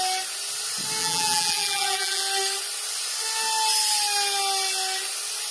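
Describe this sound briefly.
Handheld electric rotary carving tool (die grinder) running at high speed with its bit cutting into the wooden relief panel: a steady motor whine over a rasping hiss.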